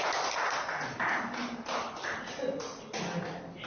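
A table-tennis ball bouncing over and over: a run of light, quick taps, about five a second, slowly fading.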